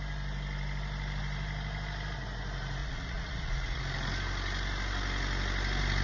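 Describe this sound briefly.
Kubota M8540 tractor's diesel engine working under load as it pushes soil with a front blade, its pitch stepping up and down.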